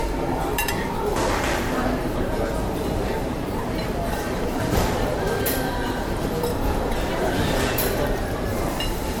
cologne, butzweilerhof, restaurant of a swedish furniture manufactor
not visible on the map yet - new branch house of a swedish furniiture company - here atmo in the restaurant
soundmap nrw: social ambiences/ listen to the people in & outdoor topographic field recordings